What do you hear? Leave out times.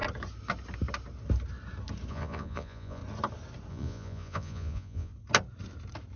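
Phillips screwdriver turning out a screw in the plastic under-dash panel: scattered small clicks and scrapes.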